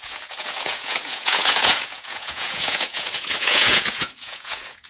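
Plastic packaging crinkling and rustling in irregular bursts as a wrapped crystal is unrolled from it by hand, loudest about one and a half and three and a half seconds in and dying down near the end.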